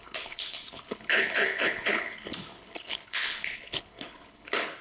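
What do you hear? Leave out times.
Snow crab leg shells cracking and snapping in the hands, mixed with chewing of the crab meat. The cracks come sharp and irregular, with a quick run of them late on.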